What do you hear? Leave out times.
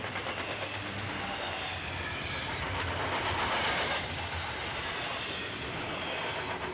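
Double-stack container well cars of a freight train rolling past at speed: a steady rumble with wheels clattering over the rail joints, and a few brief louder surges.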